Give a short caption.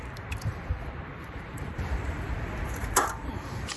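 Thick canned meat sauce emptied from a metal can into an aluminium camp pot.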